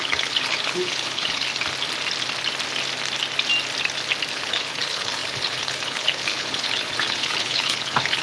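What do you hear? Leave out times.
Panko-breaded shrimp deep-frying in a pan of hot oil: a steady sizzle thick with small crackles.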